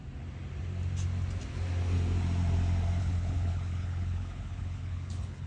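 A motor vehicle driving past: a low engine drone that swells to its loudest about two to three seconds in, then fades away.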